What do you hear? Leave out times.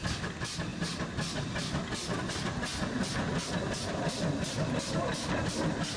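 GWR 57xx pannier tank steam locomotive chuffing as it gets under way, its exhaust beats quickening steadily and growing louder until they run almost together as it comes close.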